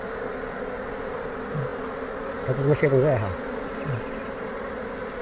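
A colony of wild honeybees buzzing steadily, stirred up as their nest among the rocks is raided for its honeycomb. A brief murmur of a man's voice comes about two and a half seconds in.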